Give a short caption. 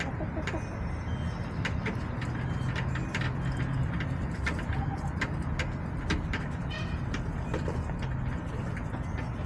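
Backyard hens making soft, low contented calls, with many scattered short sharp clicks throughout.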